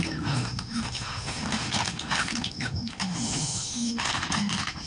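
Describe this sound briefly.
Crunchy snack chips being bitten and chewed, a quick irregular run of crisp crackles and crunches.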